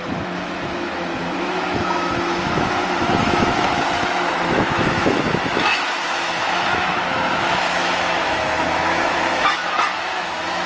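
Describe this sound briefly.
Tigercat tracked harvester's diesel engine running steadily under hydraulic load while its Waratah 624 harvesting head processes pine stems.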